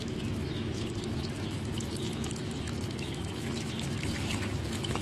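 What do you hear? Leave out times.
Water trickling steadily, with faint scattered ticks.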